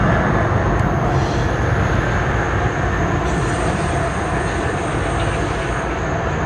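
Diesel locomotives of a light-engine consist running on the rails: a steady rumble of engines and wheels that eases off slightly. Thin, high steady tones come in about three and a half seconds in.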